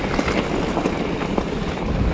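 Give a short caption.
Ride noise from an electric mountain bike on a rough gravel track: wind buffeting the handlebar camera's microphone over tyre and frame rattle.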